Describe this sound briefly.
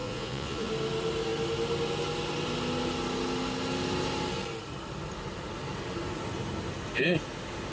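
A 1966 Plymouth Barracuda Formula S's 273 V8 heard from inside the cabin, pulling up through the gears of its four-speed manual.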